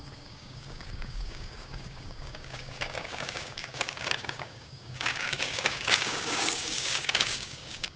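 Paper rustling and crinkling as a folded sheet is handled, in two stretches, the second longer and louder.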